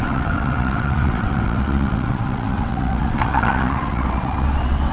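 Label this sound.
RC car motor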